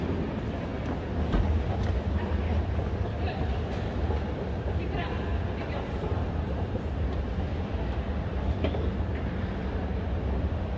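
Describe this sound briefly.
Kone TravelMaster 110 escalator running under load, a steady low rumble and hum of the moving steps and drive, with a few light clicks.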